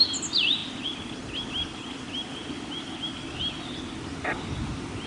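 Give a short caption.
Male meadow bunting singing.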